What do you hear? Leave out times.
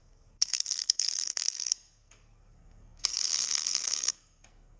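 Stick-welding arc crackling: five short tack welds in quick succession.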